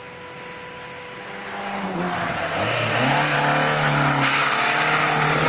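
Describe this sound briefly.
Slalom car engine revving hard as the car is driven through cones close by, its pitch rising and falling with throttle changes, with tyre noise.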